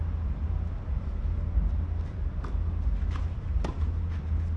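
Wind on the microphone as a steady low rumble, with a few sharp taps in the second half: a tennis ball bounced on the clay court and then struck by a racket, the sharpest tap about three and a half seconds in.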